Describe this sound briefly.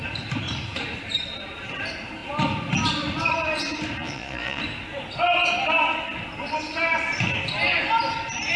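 Basketball being dribbled on a hardwood gym floor, repeated thumps under voices of players and spectators echoing in a large gymnasium.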